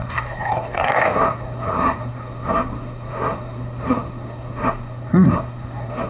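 A person chewing crunchy stacked potato crisps (Lay's STAX Flamin' Hot) with the mouth close to the microphone, crunches coming about twice a second and slowing later. There is a short hum from the eater a little before five and a half seconds in.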